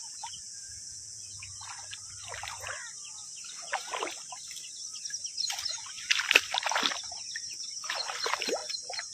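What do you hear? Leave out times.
Shallow water splashing and trickling in irregular bursts as caught fish thrash and are handled, over a steady high hiss.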